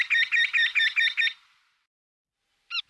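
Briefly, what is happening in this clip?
Eurasian wryneck singing.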